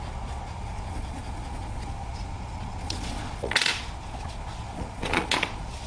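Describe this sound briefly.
Faber-Castell Pitt pastel pencil shading in small strokes on Pastelmat paper: faint scratching and ticking of the pencil tip.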